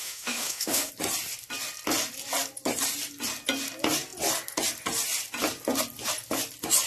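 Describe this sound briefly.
Wooden spatula stirring and scraping chana dal and urad dal around a nonstick frying pan in a spoonful of oil, the dry lentils clicking and rattling against the pan.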